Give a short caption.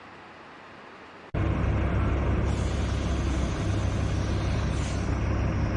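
Field sound cut between shots.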